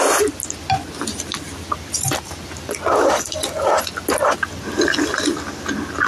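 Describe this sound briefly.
Close-miked chewing of instant noodles, soft and wet, with many small mouth clicks and a few short slurps of noodle strands.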